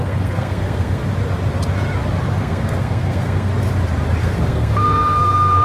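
A vehicle's reversing alarm starts near the end with one steady high beep about a second long, over a low steady engine hum.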